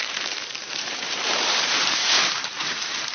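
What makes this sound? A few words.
plastic bag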